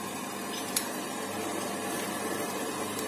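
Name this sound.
meat grinder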